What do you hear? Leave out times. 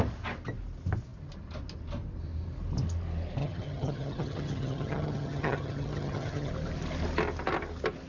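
A wet cast net is hauled aboard a boat, its lead weights and mesh making scattered sharp clicks and taps against the deck. A steady low hum from the idling outboard motors runs underneath.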